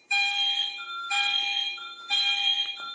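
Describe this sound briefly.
EST Genesis fire alarm horn strobe, its horn muffled with electrical tape inside, sounding in the temporal-three pattern (three blasts, a pause, repeating), together with the repeating chime tones of an EST Genesis chime strobe.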